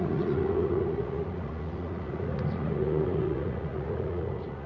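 Grob G120TP's single Rolls-Royce 250 turboprop engine and propeller at takeoff power as the aircraft lifts off and climbs away: a steady drone that slowly fades.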